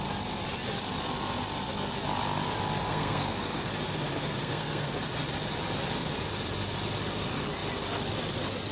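Electric straight-knife cloth cutting machine running steadily, its upright reciprocating blade cutting through a thick stack of fabric layers.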